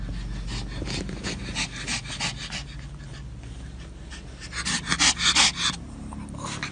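Small fluffy dog panting in quick, short breaths, strongest a little past halfway.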